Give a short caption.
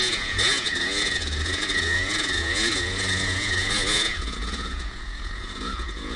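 Kawasaki KX250 dirt bike engine being ridden, revving up and falling back in repeated spells, over a steady low rumble of wind on the microphone.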